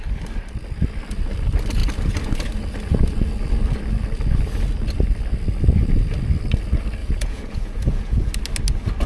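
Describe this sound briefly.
Mountain bike rolling over a rocky trail: tyres crunching on rock and gravel.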